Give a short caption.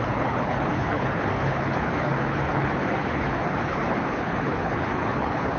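Steady hum of road traffic.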